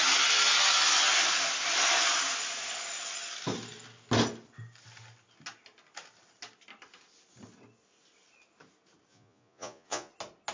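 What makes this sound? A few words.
hammer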